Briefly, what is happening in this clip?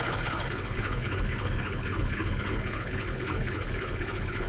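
Motor-driven metal meat grinder running steadily, its auger grinding frozen ice cream bars.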